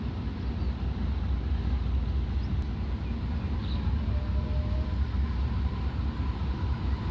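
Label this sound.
diesel locomotive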